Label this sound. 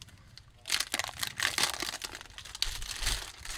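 plastic wrap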